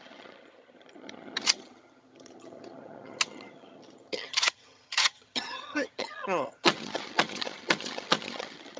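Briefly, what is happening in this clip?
FedArm FX4 Citadel Warthog semi-automatic shotgun fired in a string of about eight shots at uneven spacing, some in quick pairs and some after longer pauses. The action cycles each shell on its own with one hang in the string, the sign that the freshly welded operating rod is working again.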